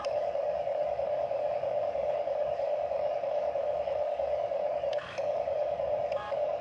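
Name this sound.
RC excavator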